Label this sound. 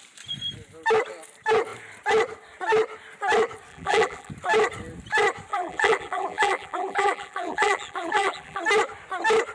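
dog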